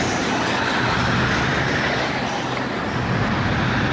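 Steady vehicle and road-traffic noise, a continuous rushing hum with no distinct events.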